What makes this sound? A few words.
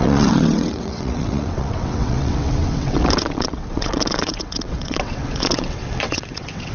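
car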